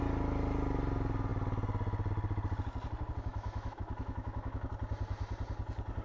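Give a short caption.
The 411 cc single-cylinder engine of a 2020 Royal Enfield Himalayan motorcycle running under way.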